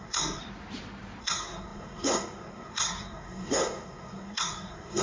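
Badminton racket smashes: three swishes of the racket through the air, and five sharp clicks with a short ringing tone, about one every second and a half, each swish followed a little later by a click.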